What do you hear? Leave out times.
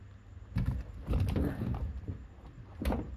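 Handling noise: several dull thumps and rustles as objects are moved about and bumped close to the phone.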